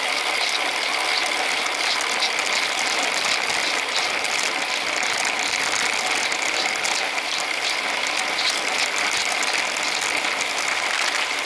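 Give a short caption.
Road-bike freewheel hubs ticking rapidly as riders coast in a tight bunch, over a steady hiss of tyres and wind. The sound is picked up by a camera mounted on the bike.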